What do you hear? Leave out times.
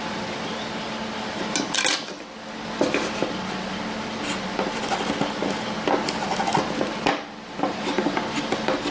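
Hand tools clinking and knocking on a wooden workbench as a steel square, a pencil and a marking gauge are set down and picked up, a few separate knocks.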